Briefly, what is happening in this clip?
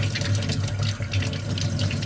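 Kitchen tap running, water splashing over an ear of corn rinsed by hand at the sink.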